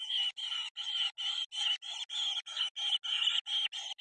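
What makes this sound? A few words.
kingfisher chick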